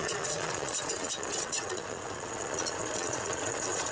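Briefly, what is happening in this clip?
Diesel engine of a tracked drainage-plough machine running steadily.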